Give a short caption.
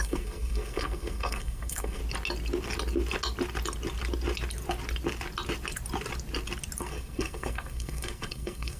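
Close-miked chewing of triple chocolate cheesecake: a steady stream of small mouth clicks over a low, constant hum.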